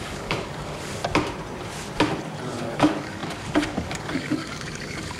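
Archive shelving knocking as a man climbs up it: a series of short, irregular knocks about once a second over a steady low hiss.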